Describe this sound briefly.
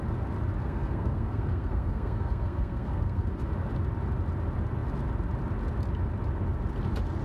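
Steady road and engine noise of a car driving at speed, heard from inside the cabin.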